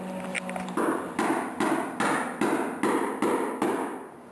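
Hammer blows tapping a wooden shim under a pool table to level it: about eight sharp, evenly spaced knocks, roughly two and a half a second, then the knocking stops near the end.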